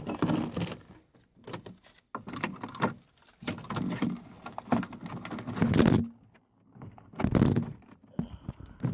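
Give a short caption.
Irregular knocks, thunks and scrapes of hard objects being handled and moved about, with some clattering.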